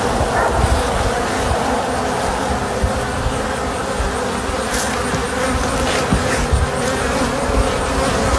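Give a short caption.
Honeybee colony buzzing steadily in an opened hive, a continuous hum, with scattered light clicks and knocks.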